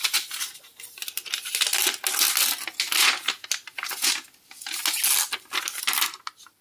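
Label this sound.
plastic film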